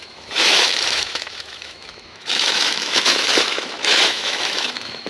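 Footsteps crunching through dry fallen leaves: one step about half a second in, then a run of steps from about three seconds on.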